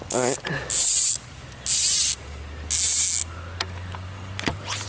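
Fly reel's click-and-pawl ratchet buzzing as fly line is stripped off it in four quick pulls, about once a second, to get enough line out for the cast.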